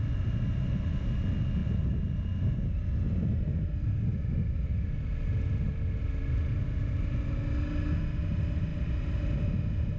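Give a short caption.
Motorcycle engine running while riding at road speed, under a heavy low rumble of wind on the camera microphone.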